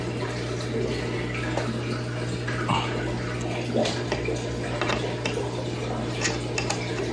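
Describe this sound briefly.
Scattered light clicks and taps of small hand tools and metal parts being handled while screws are tightened on an RC dragster chassis.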